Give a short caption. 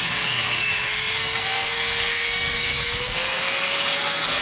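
Angle grinder with a cut-off wheel cutting through steel chassis frame, a steady motor whine over the hiss of the cut that sags and recovers as the wheel bites.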